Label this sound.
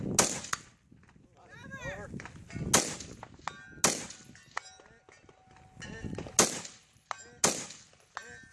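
gunshot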